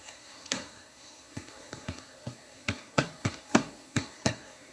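A series of about a dozen light, sharp taps. They start about half a second in and come irregularly, speeding up to roughly three a second.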